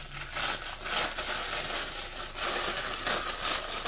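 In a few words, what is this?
plastic wrap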